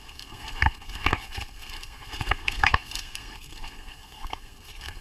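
A handful of sharp clicks and knocks, one near the first second, a pair a little later, and two close together near three seconds, over faint hiss.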